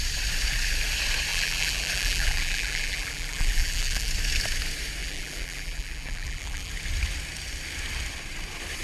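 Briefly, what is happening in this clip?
Wakeboarding heard on a GoPro: wind buffeting the microphone with a steady low rumble, and the hiss of water spraying off the board as it carves through the boat's wake. The hiss swells and fades as the rider crosses the wake.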